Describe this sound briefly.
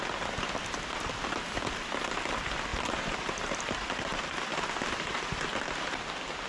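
Heavy rain falling, a dense patter of drops.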